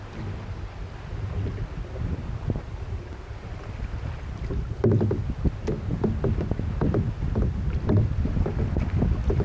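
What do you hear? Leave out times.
Kayak paddle strokes splashing and water washing along the hull, with wind rumbling on the microphone.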